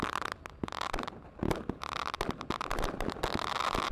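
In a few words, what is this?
pyrotechnics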